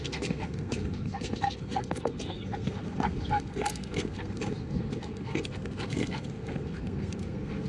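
Miniature schnauzer giving a string of short whines and yips, with scattered clicks and taps. A couple of sharp sounds about one and a half seconds in are the loudest.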